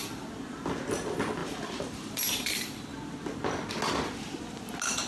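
Fidget spinners being taken out and set down on a hard tabletop: a few separate clicks and clinks, a second or so apart.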